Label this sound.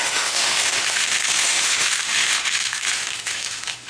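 paper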